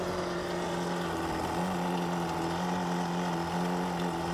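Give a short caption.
Yamaha WaveRunner engine idling steadily while its cooling system is flushed through the garden-hose flush port with fresh water and Salt-Away detergent, with flush water running out of the hull.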